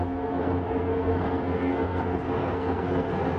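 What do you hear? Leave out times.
A pack of NASCAR Cup Series stock cars racing at full speed, the loud, steady drone of many V8 engines together. Several times the pitch slides slowly down as cars go past.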